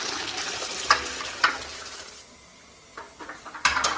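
Boiled chickpeas and their hot water pouring and splashing from a metal pot into a large degchi of tadka. There are two sharp metal knocks between one and two seconds in, and another pour with knocks near the end.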